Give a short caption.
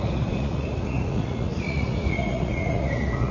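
Birds chirping in short calls.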